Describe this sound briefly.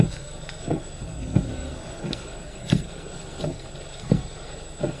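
Car windshield wipers sweeping the wet glass.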